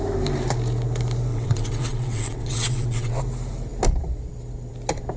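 Car engine idling with a steady low hum, heard from inside the cabin, as a passenger gets into the front seat. Rustling and a few knocks come with it, the loudest sharp knock about three and a half seconds in.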